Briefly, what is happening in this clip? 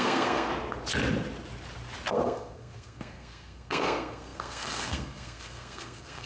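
Umbrella's foam grip being torn and pried off the metal shaft against a wooden board: a series of sudden scrapes, rubs and knocks.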